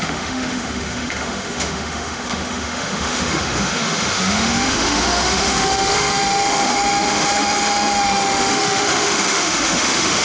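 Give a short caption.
Diesel engines of dump trucks and a CAT 320D2 hydraulic excavator running.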